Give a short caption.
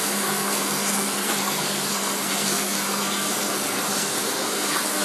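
A shower running: a steady hiss of spraying water.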